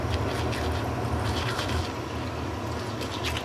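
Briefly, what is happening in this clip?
Manual toothbrush scrubbing teeth with toothpaste: faint, irregular wet scratching strokes over a steady low hum.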